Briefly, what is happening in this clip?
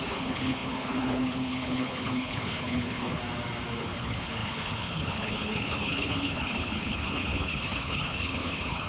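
Electric multiple units at a platform: a Southeastern Class 375 Electrostar pulling away, its traction motor whine rising in pitch, while a Thameslink Class 700 Desiro City runs in alongside and slows to a stop, its motor tones falling.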